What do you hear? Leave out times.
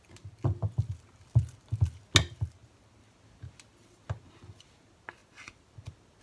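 Spatula and ladle scraping and knocking against a glass baking dish as thick, hot cooked mung bean paste is scooped in and pressed flat: irregular clicks and soft thuds.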